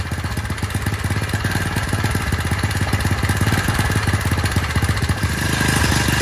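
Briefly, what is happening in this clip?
Hangkai 4 hp single-cylinder four-stroke outboard motor, fitted with a homemade exhaust muffler pipe, running out of the water.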